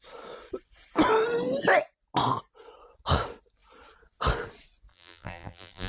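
A man coughing and retching in repeated bouts, one longer retch with his voice sliding in pitch about a second in. It is his body's reaction after eating a burger with Blair's Sudden Death hot sauce.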